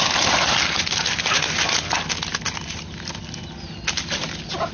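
Live giant freshwater prawns and twigs tipped into a woven bamboo basket: a rustling clatter for about two seconds, then scattered clicks as the prawns flick their tails against the basket.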